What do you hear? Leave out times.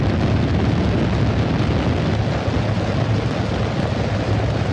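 Loud, steady rush of air with a low hum underneath.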